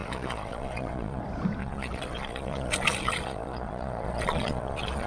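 Hooked fish thrashing at the surface on a fishing line, a scattering of sharp, short splashes over a steady wash of water noise.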